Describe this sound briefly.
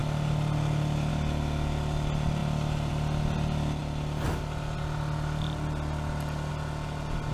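An engine on a wooden fishing boat running with a steady, even hum.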